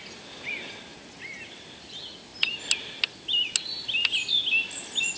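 Small birds chirping: many short rising and falling notes, busier in the second half. A few sharp clicks sound in among them.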